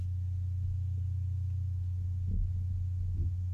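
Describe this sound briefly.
Steady low hum.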